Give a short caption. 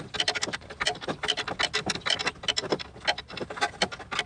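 Rapid, irregular metallic clicking of a wrench being worked back and forth on a rear brake caliper bolt of an Audi A6 C7 as the bolt is undone.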